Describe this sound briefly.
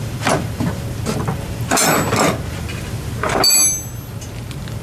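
Steel shaft and ball bearing of a dismantled rotary screw compressor being handled by gloved hands: a few knocks and scrapes of metal.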